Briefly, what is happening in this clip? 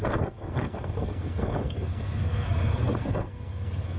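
Can-Am side-by-side UTV engine running as it drives down a rough dirt track, heard from inside the cab, with frequent knocks and rattles from the bumps.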